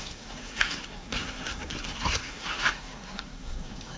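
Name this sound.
tap water, knife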